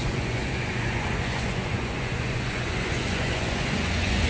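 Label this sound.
traffic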